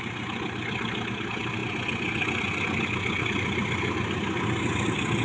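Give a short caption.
Diesel locomotive of a passenger train approaching along the track, its engine and running noise growing steadily louder as it nears.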